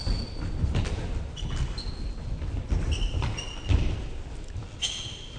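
Indoor football in a sports hall: trainers squeak sharply on the hall floor several times, the longest near the end, among thuds of the ball and running feet, with the echo of the large hall.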